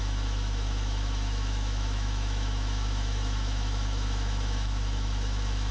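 Steady low electrical hum with a faint hiss, unchanging throughout, with no other sound.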